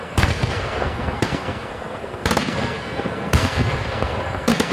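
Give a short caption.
Aerial firework shells bursting in a continuous barrage.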